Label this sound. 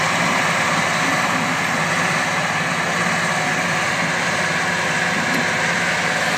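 crop sprayer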